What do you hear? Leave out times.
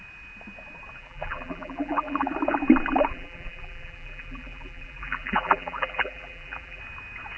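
Orange juice streaming into an open mouth and splashing over lips and beard: faint wet gurgling and spluttering in two bouts.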